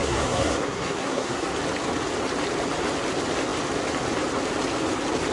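Tubewell outflow: a heavy, steady gush of water pouring from a wide pipe into a concrete tank and churning the pool.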